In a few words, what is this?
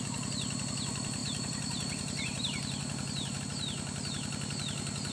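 bird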